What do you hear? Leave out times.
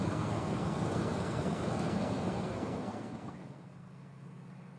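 Diesel locomotive engine working hard under power, loud and steady with a mix of engine tones and rushing noise.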